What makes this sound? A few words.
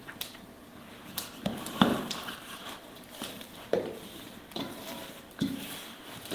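rooster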